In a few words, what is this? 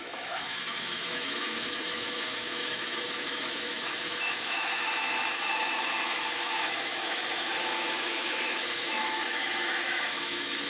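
bandsaw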